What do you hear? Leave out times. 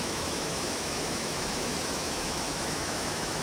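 Steady rain falling, an even hiss with a few sharp ticks of single drops now and then.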